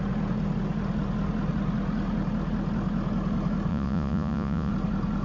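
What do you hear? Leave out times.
Ford 6.7 L Power Stroke turbo diesel idling steadily.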